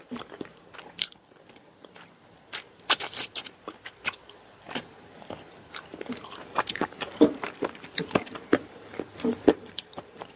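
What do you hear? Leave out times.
A person chewing and biting a meal of rice and fried chicken eaten by hand, close to a clip-on microphone: wet smacking mouth sounds with crisp crunches throughout, a few louder bites standing out.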